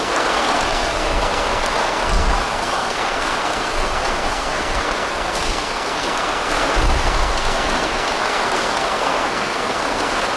Punto Franco Nord, Trieste, Italy - waterish Ekho
dropping ambience - abandoned, spacious hall in Trieste old port, roof full of huge holes, in- and outside rain and winds ...
11 September, 13:35